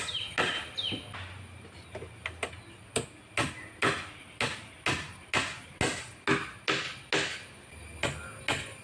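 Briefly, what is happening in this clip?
Claw hammer driving nails into wooden roof-frame poles.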